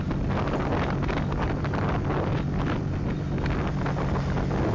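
Heavy wind buffeting on the microphone of a camera riding on a moving motorcycle, over the steady hum of the Honda CBR150's single-cylinder engine at cruising speed.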